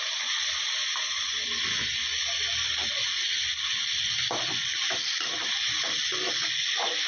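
Chopped onions and tomatoes sizzling in hot sesame oil in an aluminium kadai, with a steady hiss. From about halfway on, a steel spoon scrapes and clicks against the pan several times a second as the vegetables are stirred.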